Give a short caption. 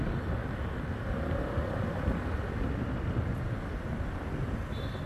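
Busy city street traffic: a steady mix of running vehicle engines and road noise, with a faint held engine hum at times.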